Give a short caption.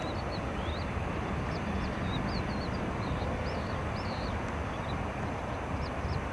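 Cessna Citation CJ3 business jet's twin turbofan engines heard from the side of the runway as a steady rumble and hiss. Birds chirp over it throughout in many short high notes.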